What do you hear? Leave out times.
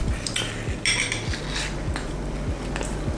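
Metal spoons clinking and scraping against small glass cups as two people eat a layered yogurt and watermelon dessert, with a few sharp clinks at irregular moments.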